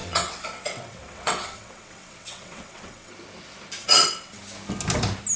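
Kitchen clatter of cutlery and dishes: a few light clinks, then a louder ringing clink about four seconds in and a few knocks after it. Near the end comes a high squeak that falls steeply in pitch as a cupboard door swings open.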